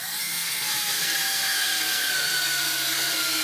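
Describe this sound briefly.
Cordless drill driving screws into a wooden deck board, in two runs.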